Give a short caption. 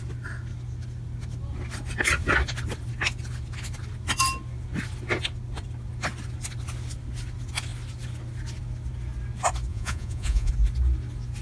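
Hands kneading, pressing and stretching thick slime: scattered sticky clicks and small air-bubble pops.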